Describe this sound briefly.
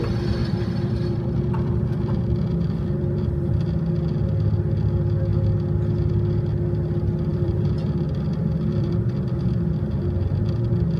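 Bucket truck's engine running steadily, powering the aerial lift.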